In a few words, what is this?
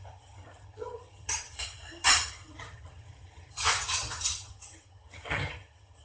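gas stove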